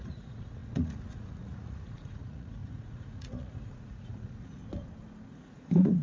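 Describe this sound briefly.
Steady low hum of a small boat's electric trolling motor, with a few light knocks against the boat.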